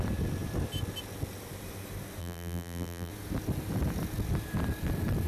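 Small moped engines running while riding, with wind buffeting the microphone.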